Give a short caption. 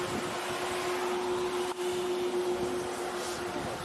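Wind rushing over the microphone on a moving chairlift: a loud, steady rush with a constant hum underneath.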